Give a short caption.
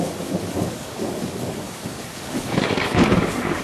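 Thunderstorm.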